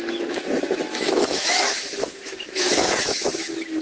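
Corded electric drill running and boring a pilot hole into a wooden plank, its motor holding a steady whine with two long, louder spells as the bit cuts into the wood.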